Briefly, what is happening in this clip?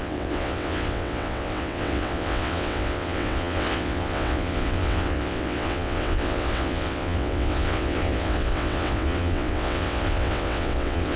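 Wind buffeting the microphone and sea water rushing and slapping along the hull of a moving small fishing boat, with a faint steady hum from the boat's engine underneath.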